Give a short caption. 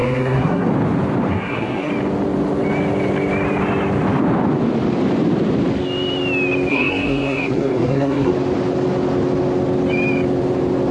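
Sea-Doo GTR 230 personal watercraft, a brand-new supercharged Rotax three-cylinder, running under way at a steady cruising speed. The engine note dips and comes back up several times as the throttle is eased and reopened. A high wavering whine and the rush of water and wind run over it.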